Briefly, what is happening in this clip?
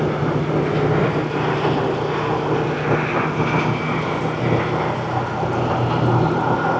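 Emergency vehicle siren over a steady hum of street traffic.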